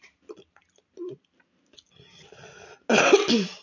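A woman coughs once, short and harsh, about three seconds in. Before it come a few faint mouth sounds as she chews.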